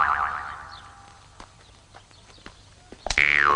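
A pitched tone that glides up, then wavers in pitch as it fades away over about a second and a half. A second wavering tone dips and rises near the end, running into a voice.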